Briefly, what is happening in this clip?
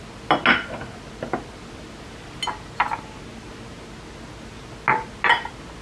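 A ceramic plate and a glass mug being set down on a countertop: a handful of short, sharp clinks and clacks at irregular intervals.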